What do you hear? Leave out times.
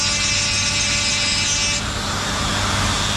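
Electric die grinder running steadily, its burr grinding a piece of cast iron held in a vise. Its whine shifts in tone several times as the cut changes.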